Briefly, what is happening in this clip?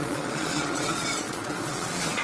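Mysore masala dosa sizzling on a hot iron griddle, with a metal spatula scraping and tapping on the griddle every so often, over a steady kitchen hum.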